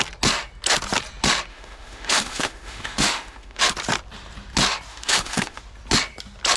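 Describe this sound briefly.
Nerf foam-dart blasters firing during a game: many sharp pops at uneven intervals throughout, some in quick runs of two or three.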